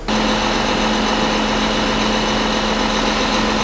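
Tanker tractor-trailer's engine running steadily, coming in suddenly about a quarter second in.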